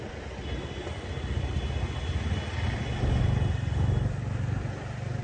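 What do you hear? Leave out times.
Busy road traffic heard from a motorcycle.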